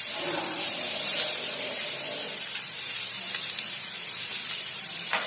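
Gram-flour tomato omelette frying in oil on a flat pan, a steady sizzle, with one short tick near the end.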